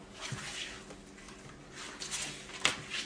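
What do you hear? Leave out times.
Rustling and handling of a backpack, a folder and sheets of paper, with a few sharp knocks of the folder against a wooden tabletop.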